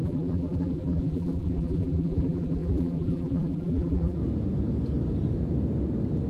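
Steady low roar of an Airbus A320-family jet airliner in flight, heard from inside the cabin: engine and airflow noise, even and unbroken.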